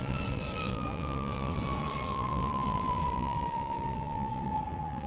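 MiG-17 jet's turbojet engine running on the runway: a loud whine that falls steadily in pitch over a heavy rumble.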